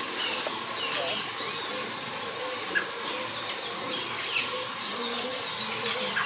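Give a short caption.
Forest ambience: insects.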